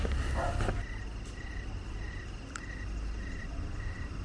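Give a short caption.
Night-time animal calling.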